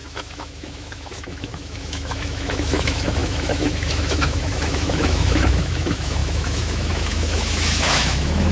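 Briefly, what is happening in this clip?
Wind rumbling on a handheld phone's microphone, with handling bumps and clicks as the phone is moved about.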